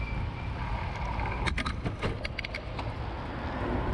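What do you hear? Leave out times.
City street traffic heard from a moving bicycle: cars passing close by with rising and falling engine and tyre tones over a heavy low rumble of wind on the microphone.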